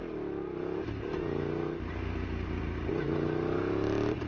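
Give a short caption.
Yamaha MT-07's parallel-twin engine heard from the rider's seat, its revs rising and falling through the gears.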